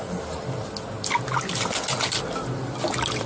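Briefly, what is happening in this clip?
Hands working raw minced meat and patting it into a patty.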